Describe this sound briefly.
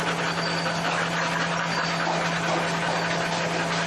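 Many dogs barking together in a kennel, a dense continuous chorus.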